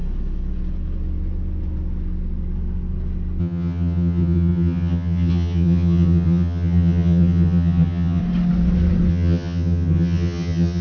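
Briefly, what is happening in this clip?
Nitehawk street sweeper truck on an Isuzu cabover chassis running steadily while it sweeps, heard from inside the cab: a strong, steady hum over a low rumble.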